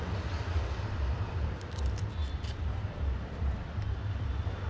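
Street traffic noise: a steady low rumble of passing vehicles, with a few faint clicks about two seconds in.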